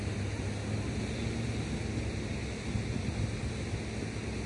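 Steady seafront noise of wind and water, with a low steady hum underneath.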